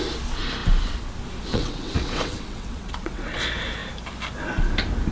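Soft breaths and sniffs with a few small clicks and taps from hands working on a framed painting, including a quick run of clicks near the end, over a low room hum.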